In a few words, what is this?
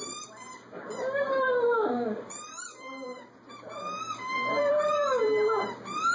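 dog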